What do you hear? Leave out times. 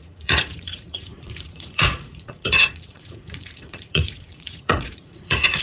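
Metal spoon and fork clinking and scraping against a ceramic plate as fettuccine is tossed, in irregular sharp taps.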